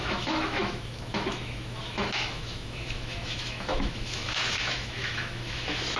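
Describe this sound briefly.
Handling noise from a Scott Scale mountain bike being shifted and turned over on a couch: irregular rustles and clicks.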